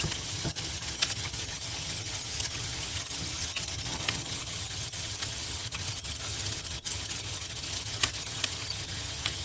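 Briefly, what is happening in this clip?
Julienned carrots and onion sizzling steadily in hot oil in a frying pan.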